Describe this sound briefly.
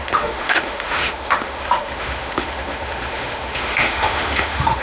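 Shallow bathwater splashing and sloshing in a tub as a small dog is lathered and rubbed by hand, with many short irregular splashes and drips over a steady faint hum.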